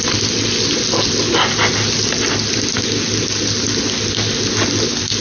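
Sausage patties and pancakes sizzling on a griddle: a steady fine crackle with scattered small pops, and one sharper tick near the end.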